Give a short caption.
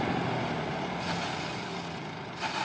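Sonalika DI 745 tractor's diesel engine running under heavy load while dragging a tine cultivator through dry soil. The load is enough to lift the front wheels off the ground.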